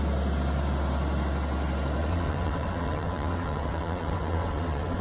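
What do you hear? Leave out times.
CLAAS Dominator 98 combine harvester's diesel engine running steadily at idle, a deep, even hum with the machine's drives turning over.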